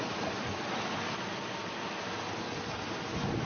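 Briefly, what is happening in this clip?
Automatic band-saw maxi-roll tissue cutter and its conveyor running: a loud, steady machine noise like a rushing hiss, broken by a few dull thumps.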